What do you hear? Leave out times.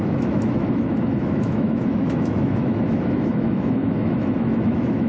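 Cabin noise of a Shinkansen 200 series train running at high speed: a loud, steady rumble of wheels on rail and air rushing past the body, with a faint steady whine above it.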